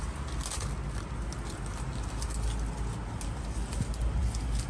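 Outdoor garden ambience: a steady low rumble with scattered small clicks and rustles, one sharper crackle about half a second in. It cuts off suddenly near the end.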